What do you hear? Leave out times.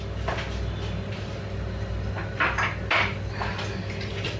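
Kitchen clatter while tea is being made: steel pans, a mug and spoons clinking and knocking on the counter and stove at irregular moments, with a few short scrapes, over a steady low hum.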